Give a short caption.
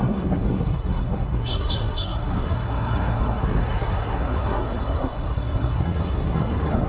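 Motorcycle engine running steadily while riding through town traffic, with road noise.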